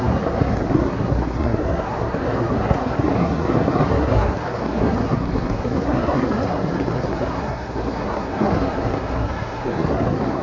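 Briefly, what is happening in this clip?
Heavy downpour falling on a golf umbrella overhead and on the wet street, a steady noise of rain, with wind buffeting the microphone.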